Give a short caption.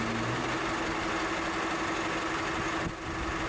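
A level crossing's warning alarm sounds as one steady tone while the tail of a British Rail Class 158 diesel multiple unit clears the crossing.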